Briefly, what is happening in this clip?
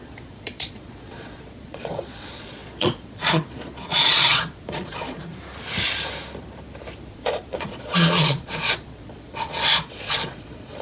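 A small L-1011 airliner model and its display stand being handled on a desktop.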